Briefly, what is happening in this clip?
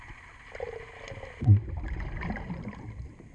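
A diver breathing through a regulator underwater.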